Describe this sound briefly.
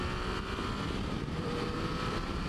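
Yamaha FJ-09's three-cylinder engine pulling under way.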